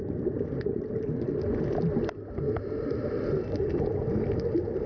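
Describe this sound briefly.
Underwater sound picked up by a scuba diver's camera: a steady low gurgling rumble.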